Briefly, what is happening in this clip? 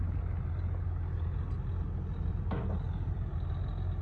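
Heavy construction machine's diesel engine running loud and steady.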